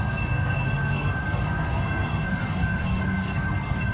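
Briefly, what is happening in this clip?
Double-stack intermodal freight train's well cars rolling past: a steady rumble and clatter of steel wheels on rail, with a steady high ringing tone held over it.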